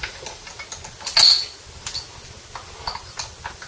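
Light, irregular metallic ticks and clicks as an electric guitar string is wound onto its tuning peg by hand. About a second in comes one much louder, sharp metallic click with a brief high ring.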